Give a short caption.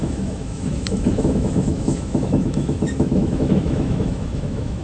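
Passenger train rolling slowly, heard from inside the coach: a steady low rumble of wheels on rails.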